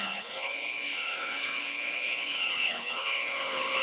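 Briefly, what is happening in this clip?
Dremel rotary tool with a 540 cut-off wheel grinding through a disc padlock: a high motor whine over a grinding hiss.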